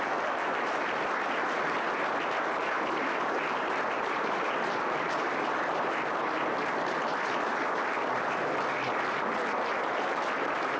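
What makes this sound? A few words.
applause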